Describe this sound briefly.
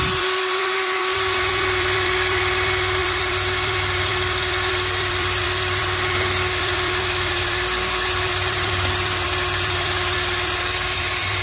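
Bosch drill spinning a wire drill brush against rusted chrome handlebars, scrubbing the rust off. It runs at one steady speed with a constant whine.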